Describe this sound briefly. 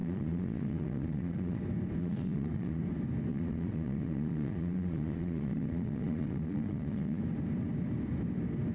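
Airbus A350-900 cabin noise in flight: the steady deep roar of airflow and the Rolls-Royce Trent XWB engines heard from a window seat by the wing, with faint steady hums.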